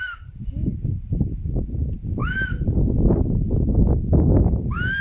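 A man whistling to call hippopotamuses: three short notes about two and a half seconds apart, each rising then falling in pitch. Under them runs a loud, irregular low rumbling noise, strongest in the second half.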